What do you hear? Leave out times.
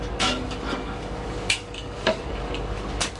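Restaurant kitchen cooking sounds: metal utensils and pans clattering and knocking at irregular intervals, over a steady hum.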